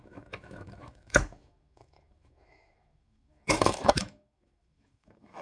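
Hard plastic toy figures and playset pieces being handled and knocked together, and the phone camera bumped: a sharp knock a little over a second in, small scattered clicks, and a quick burst of clattering clacks near four seconds.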